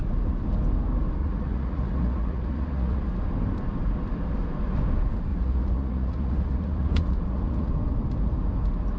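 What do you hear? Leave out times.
Car driving, heard from inside the cabin.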